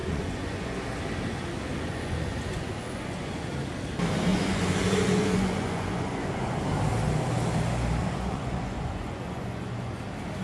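Steady city street traffic noise from passing cars and scooters. About three and a half seconds in, the sound jumps abruptly louder and changes character, with a low hum for a few seconds.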